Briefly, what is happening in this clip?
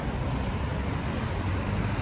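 City buses passing close one after another in heavy traffic, their diesel engines giving a steady low rumble.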